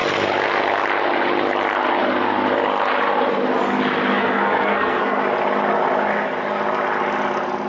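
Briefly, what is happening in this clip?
Twin-engined propeller aircraft flying past low with its engines running hard.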